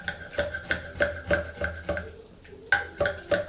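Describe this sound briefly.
Large kitchen knife chopping onions on a round wooden chopping board.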